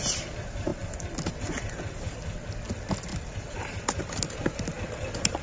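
A wooden stick jabbing and digging into a dry earth bank, giving irregular dull knocks and scrapes.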